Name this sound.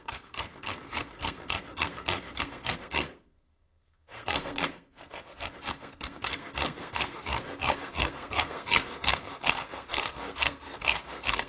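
hand saw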